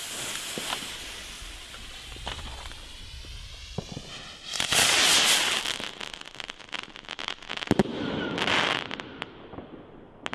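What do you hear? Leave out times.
Funke cracker-tail rockets fired together.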